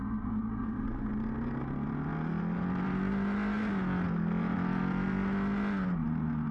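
1981 Honda XL500 café racer's single-cylinder four-stroke engine running on the move, its pitch climbing slowly, dipping briefly about two-thirds of the way in and picking up again.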